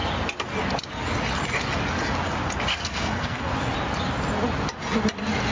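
Hot oil sizzling in a frying pan over a wood fire, a steady hiss, with a few sharp clicks.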